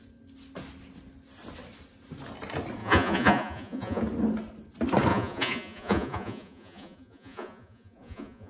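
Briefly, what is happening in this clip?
Clattering and rustling of parts stripped from a Honda PAL moped, the wiring harness and rusty metal pieces, being handled and dropped into a plastic parts tray, in four separate bursts.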